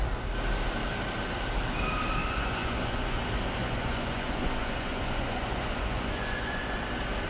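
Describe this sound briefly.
Fujiaire split air-conditioner outdoor unit running with its fan grille removed: the condenser fan spins openly, giving a steady drone with a deep hum underneath.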